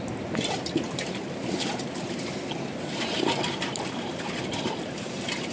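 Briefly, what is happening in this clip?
Water trickling steadily.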